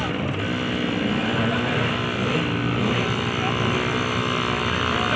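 Small off-road motorcycle engine running steadily under load as the bike climbs a steep, rocky hill.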